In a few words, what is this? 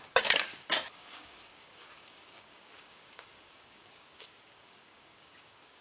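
digging tool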